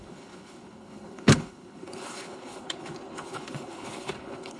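A single loud, sharp wooden knock about one and a half seconds in as the wooden sled frame comes down onto the snow, followed by footsteps crunching in snow with small scattered knocks.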